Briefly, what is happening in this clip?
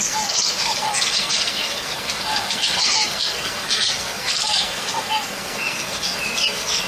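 Maritacas (small green parrots) calling: bursts of short, high, downward-sliding chirps with a few quieter lulls, over a steady thin high tone.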